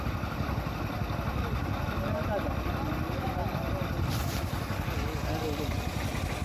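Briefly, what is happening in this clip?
A steady low rumble with people's voices talking throughout.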